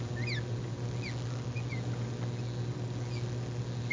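Marker tip squeaking faintly on a glass lightboard as a row of short tick marks is drawn: about half a dozen brief squeaks, each sliding in pitch, over a steady low hum.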